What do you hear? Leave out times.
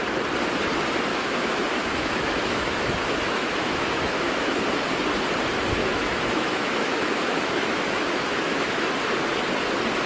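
Shallow mountain river flowing over a gravel bed: a steady, even rush of water.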